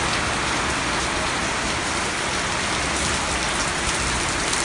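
Heavy tropical rain falling steadily, a dense even hiss, with a few sharper ticks near the end.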